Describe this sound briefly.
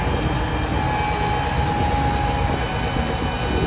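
A mobile crane's diesel engine runs under load as it lowers its hook, with a steady high whine over the rumble.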